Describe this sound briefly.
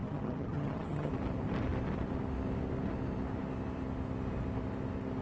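Powered paraglider's paramotor engine and propeller running steadily at an unchanging pitch in flight.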